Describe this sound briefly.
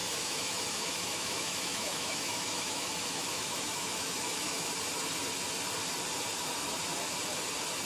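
Large sawmill band saw running steadily while cutting a teak beam, a dense even noise with no clear pitch.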